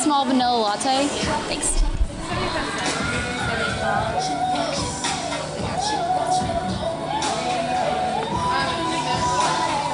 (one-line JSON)
{"title": "Boone, NC, USA - sense of place: coffee shop", "date": "2016-10-09", "latitude": "36.22", "longitude": "-81.68", "altitude": "985", "timezone": "America/New_York"}